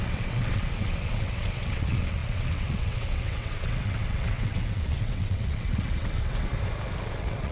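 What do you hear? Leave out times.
Steady rumble of a moving vehicle, mixed with wind buffeting the microphone.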